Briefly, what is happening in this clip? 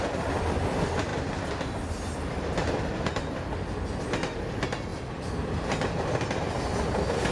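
Freight train of loaded flatcars rolling past at close range: a steady rumble with the repeated clickety-clack of steel wheels over the rail joints.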